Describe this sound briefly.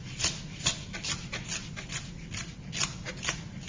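Chef's knife cutting a green bell pepper on a plastic cutting board, the blade knocking the board at each stroke.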